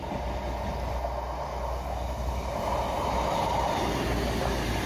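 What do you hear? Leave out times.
Freight train passing at speed.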